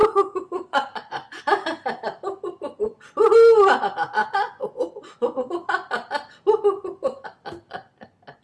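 A woman laughing deliberately in rapid ha-ha bursts: fast-paced laughter yoga laughter. About three seconds in comes one longer, louder laugh.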